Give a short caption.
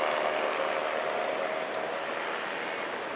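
Rebuilt Moster 185 single-cylinder two-stroke paramotor engine and propeller running steadily at climb power, running smoothly.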